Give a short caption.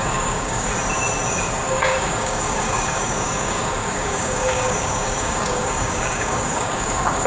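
Forest ambience: a steady high chirring of insects.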